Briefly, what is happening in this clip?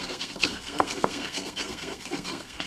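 Slime mixture being stirred in a clear plastic tub, the utensil scraping and rubbing against the plastic in quick, continuous strokes.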